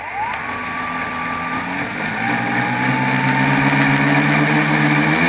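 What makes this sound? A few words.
tricopter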